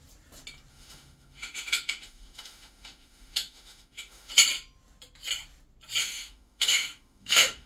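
Short metallic clinks and scrapes as chrome cover flanges are pushed and twisted onto the water-pipe outlets of a shower wall: a cluster about one and a half seconds in, then five louder ones in quick succession over the next three seconds.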